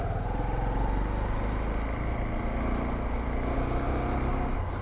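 Honda CB125 motorcycle running steadily at cruising speed, with heavy wind rumble on the camera microphone.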